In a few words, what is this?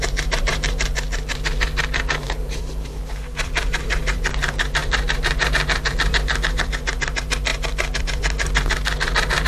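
felting needle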